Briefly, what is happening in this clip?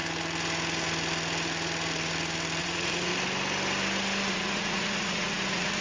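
Rover rotary lawn mower's petrol engine running smoothly, with no knocking.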